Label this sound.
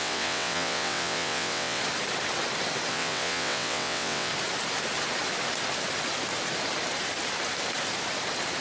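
rain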